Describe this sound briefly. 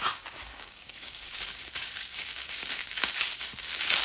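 Crinkly packaging wrap being handled and pulled off by hand to unwrap a nail polish bottle.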